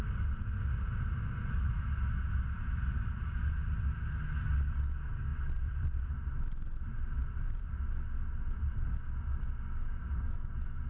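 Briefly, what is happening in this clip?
BMW 335is's twin-turbo N54 inline-six on its stock exhaust, accelerating hard through the gears.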